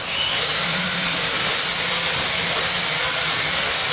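Electric drive motors of the InMoov robot's wheeled base running as it drives forward: a steady hissing whir with a faint low hum and a faint high whine, building up about half a second in.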